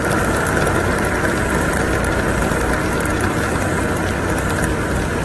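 Two metal gear fidget spinners spinning freely, a faint steady whirr and fine rattle of their bearings and gear-toothed arms, slowly dying away as they lose speed.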